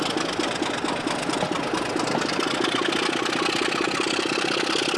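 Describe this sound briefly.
Class 26 diesel locomotive's Sulzer six-cylinder engine running under power at the head of the train, heard from an open carriage window along with steady wheel and rail noise.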